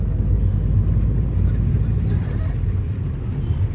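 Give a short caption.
Steady low rumble of street traffic, with auto-rickshaw and motorbike engines running, and faint voices of passers-by heard now and then.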